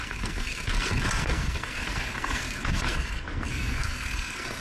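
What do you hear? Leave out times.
Mountain bike riding down a dirt forest trail: tyres rolling over dirt and roots, with frequent sharp knocks and rattles from the bike over bumps.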